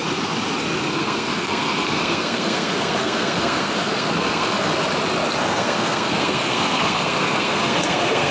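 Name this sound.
stream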